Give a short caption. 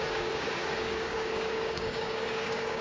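Elibol square baler running while it baling wheat straw behind the tractor: a steady mechanical clatter from the pickup and plunger, with a constant whine over it.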